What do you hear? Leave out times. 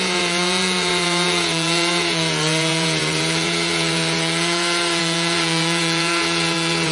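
Gas chainsaw mounted on an Alaskan-style chainsaw mill running under load, ripping lengthwise through a log. A steady high engine note that sags and recovers in pitch several times as the cut's load changes.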